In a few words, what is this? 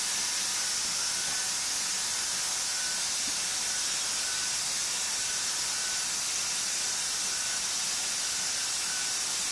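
leather splitter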